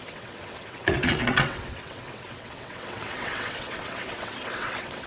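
Chicken jalfrezi curry bubbling and sizzling in a nonstick wok while a wooden spoon stirs through it. A short clatter comes about a second in. The sizzle comes as the oil starts to rise to the top, the sign that the masala is nearly ready.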